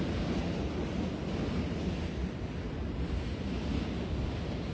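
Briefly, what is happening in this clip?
Subway train running on elevated steel track.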